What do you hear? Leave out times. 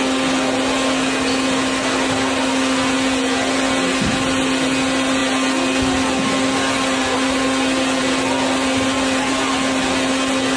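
A steady machine-like drone with a constant low hum, unchanging throughout, with a few faint knocks.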